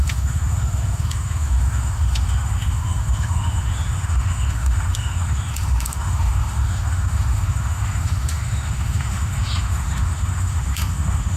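Low, gusting wind rumble on the microphone under a steady high insect drone, with scattered small clicks and smacks from boiled chicken being torn apart by hand and chewed.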